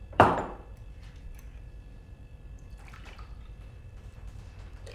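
Orange juice poured from a plastic bottle into a glass, a faint splashing stream. About half a second in comes one loud, sharp knock.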